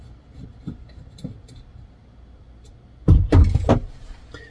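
Small hand tools handled on a rubber work mat: a few faint light clicks, then a short cluster of sharp clicks and knocks just past three seconds in as one bit driver is put down and a metal bit driver is picked up.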